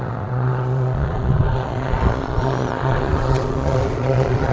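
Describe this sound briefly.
Distant engine droning steadily, slowly growing louder as it approaches.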